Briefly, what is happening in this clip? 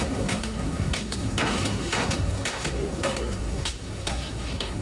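Long steel paddles scraping and clacking on a large round flat-top griddle as a cook pushes and tosses stir-fry, in many quick irregular strokes over food sizzling on the hot plate.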